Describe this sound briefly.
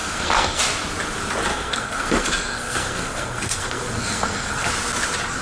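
2019 Bowman Draft baseball cards handled quietly as they are sorted by hand, with three separate short, sharp card clicks.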